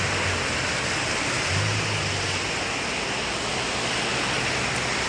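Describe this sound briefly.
Floodwater rushing across a road surface, with cars driving through it and throwing up spray: a steady rushing wash, broken by a few louder low rumbles.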